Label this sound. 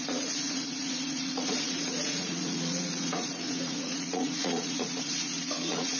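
stir-frying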